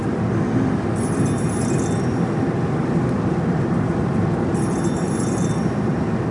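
A car driving at a steady speed, its road and engine noise a constant low rumble.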